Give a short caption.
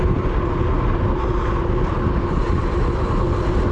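Steady wind rush on the onboard action camera's microphone of a road racing bicycle at race speed, with heavy low rumble and a steady hum underneath.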